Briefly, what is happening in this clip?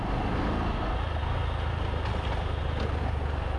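Motorcycle engine running steadily while riding along a street, with a constant low rumble and traffic around it.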